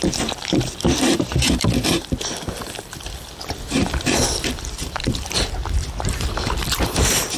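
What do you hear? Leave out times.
Two dogs eating turkey from a wooden bowl: wet chewing, licking and smacking, with dense, irregular clicks and knocks throughout.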